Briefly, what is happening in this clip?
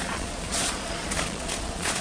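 Paper napkins rustling and crinkling as hands pull out and fluff their folded layers, a run of short, irregular scratchy rustles.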